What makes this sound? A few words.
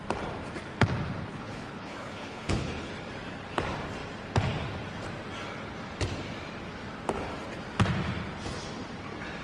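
footsteps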